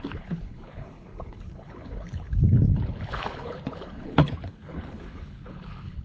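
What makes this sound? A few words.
water splashing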